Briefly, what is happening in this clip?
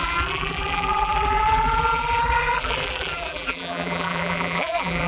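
Small nitro engine of an RC stadium truck revving up in several long rising runs as it accelerates away, dropping back to a steady idle between runs.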